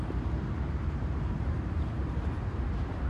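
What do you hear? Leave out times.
Steady city background noise: a low, even rumble of road traffic with no single distinct event.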